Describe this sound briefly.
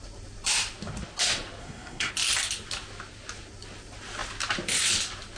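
Sharp clicks of a wrench on cylinder head bolts.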